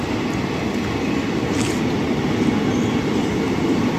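Indian Railways passenger coaches rolling past at speed on the near track: a steady low rumble of wheels on rail, with one brief sharp high sound about two seconds in.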